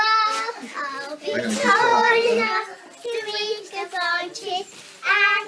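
Young girls singing in high voices, holding several long notes.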